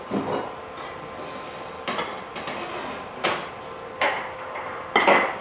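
Bamboo steamer and its plate being shifted and set down on a granite countertop: a series of light knocks and clatters, the loudest a quick double clatter a little after five seconds in.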